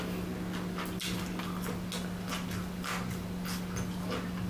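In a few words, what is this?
chewing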